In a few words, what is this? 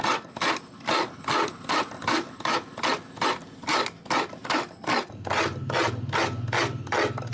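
coconut grater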